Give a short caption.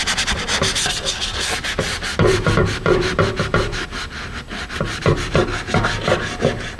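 Fine-grit sandpaper on a hand sanding pad rubbing in rapid back-and-forth strokes over dried carpenter's wood filler on a fiberglass rocket's fin fillet, feathering the filler down toward the epoxy beneath.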